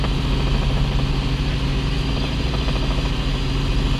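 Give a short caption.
Light helicopter in cruise flight, heard from inside the cabin: a steady drone of engine and main rotor, with several low steady tones under a constant rushing hiss.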